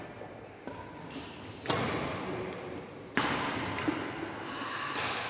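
Badminton rally: sharp racket strikes on the shuttlecock, two loud ones about a second and a half apart and a lighter one near the end, each echoing in the large hall.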